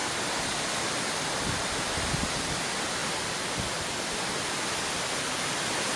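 Steady rush of a fast-flowing stream tumbling over rocks as small waterfalls, an even, unbroken noise.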